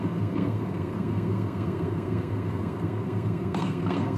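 Steady low hum of a running kitchen appliance at the stovetop. Near the end come two short clinks of glass or metal as the pan's glass lid is handled.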